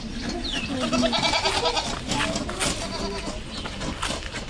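Goat bleating: one loud, wavering bleat about a second in, with softer calls around it.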